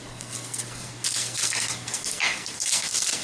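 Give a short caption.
Kitchen knife cutting red bell pepper on a plastic cutting board.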